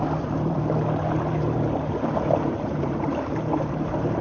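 Water rushing and splashing past the hull of a small boat under way at full speed on electric power, an ePropulsion Spirit 1.0 Plus outboard plus two Minn Kota trolling motors. A steady low motor hum runs under the water noise.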